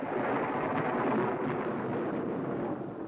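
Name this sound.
noise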